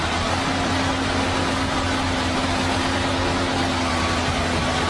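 Tracked excavator's diesel engine running steadily with a low hum, under the constant rush of fast-flowing floodwater around the machine.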